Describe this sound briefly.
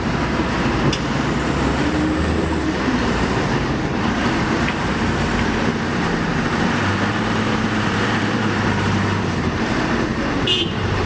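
Diesel engines of a wheel loader and a mud-stuck light truck loaded with oil palm fruit, running hard under load as the loader pushes the truck through the mud, with the engine note swelling and easing now and then.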